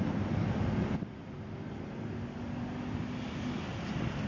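Road traffic noise with wind rumbling on the microphone; the heavy rumble drops away about half a second in, leaving a steadier traffic hum.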